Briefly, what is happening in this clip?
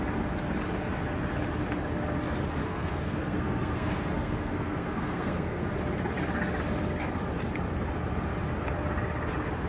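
Steady low harbour rumble with a constant, unchanging hum, and a few faint ticks.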